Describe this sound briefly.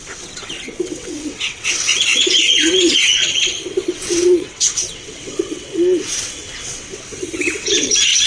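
Domestic pigeons cooing, a string of short low coos repeating through the clip.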